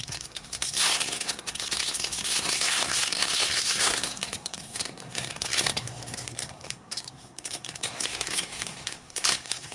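Wrapper of a Topps Mega Match Attax trading card pack being torn open and crinkled in the hands. A dense run of crackling lasts the first few seconds, then scattered crinkles follow and thin out near the end.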